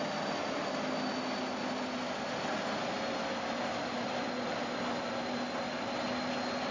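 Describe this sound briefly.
Diesel engines of Volvo heavy-haul trucks running under load as they manoeuvre a heavy low-loader trailer, a steady engine noise with a whine that slowly rises and falls in pitch.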